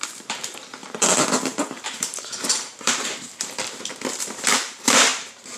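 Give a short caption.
Cardboard toy box being worked open by hand: irregular scraping, crackling and clicks from the tab and cardboard insert.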